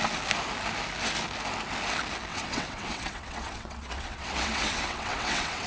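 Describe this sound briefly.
A big soap-soaked mesh loofah being squeezed and kneaded by hand in thick lather: continuous wet squelching of the suds with a steady fine crackle.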